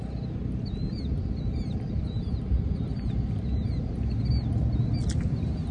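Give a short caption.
Wind buffeting the microphone in a steady low rumble.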